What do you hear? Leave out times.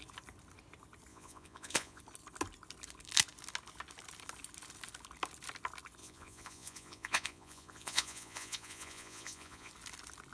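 Powdery gym chalk being crumbled and sprinkled onto a goblet of dry ice, falling in a soft patter with many scattered sharp ticks and crackles as bits land.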